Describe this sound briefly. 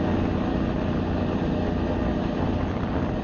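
Passenger boat's engine running with a steady drone while the boat is under way, under a constant rush of water from its wake.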